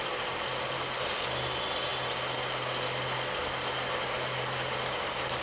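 A pot of green pomfret curry simmering on the stove while a wooden spatula stirs it, over a steady low hum and even hiss.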